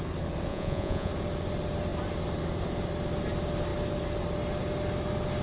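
Volvo Olympian double-decker bus heard from on board while under way: steady diesel engine running and drivetrain noise with a steady whine, from a Voith automatic gearbox. A short hiss comes near the end.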